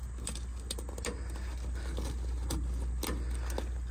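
Snap fasteners on a soft top's fabric being pressed shut onto a metal frame bar: a series of short, sharp clicks at irregular spacing, about six in four seconds, over a low steady hum.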